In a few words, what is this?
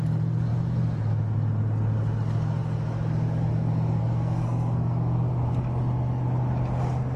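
car engine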